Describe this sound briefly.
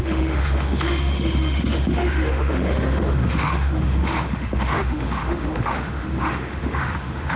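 Hoofbeats of a horse cantering on a sand arena and taking jumps: a run of short strikes at an uneven spacing.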